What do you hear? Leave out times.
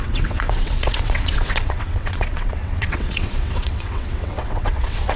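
A soft cream-filled purple pancake lifted out of a thin black plastic tray, making scattered light crackles and clicks.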